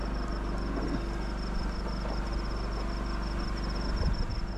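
An engine running steadily, with a fast, regular, high-pitched pulsing over it and a couple of low knocks about four seconds in.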